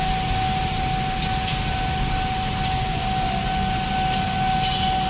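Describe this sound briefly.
Low rumble of queued motorcycles and auto-rickshaws idling at a closed railway level crossing, with the crossing's warning alarm sounding as one steady high tone throughout. A few faint clicks are scattered through it.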